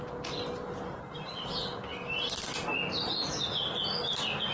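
A few metallic clicks of a small wrench against a car battery's terminal clamp as the clamp is refitted to the post. Small birds chirp in the background from about halfway in.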